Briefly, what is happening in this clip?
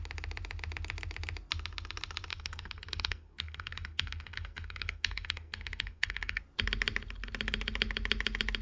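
Akko PC75B mechanical keyboard with factory-lubed Akko CS Wine Red switches, typed on at speed in stock form: a dense run of keystrokes with a few short pauses. The sound is very muted, with no spring ping or case resonance.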